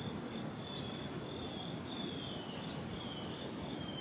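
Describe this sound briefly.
Insects calling in a steady high trill.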